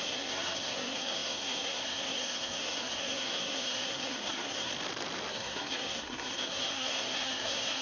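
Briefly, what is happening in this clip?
Polaris Sportsman 500 ATV's single-cylinder engine running under way through a GSE aftermarket performance muffler.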